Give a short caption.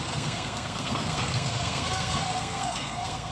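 Diesel farm tractor engines running as a tractor pulls a sugar beet harvester through the field.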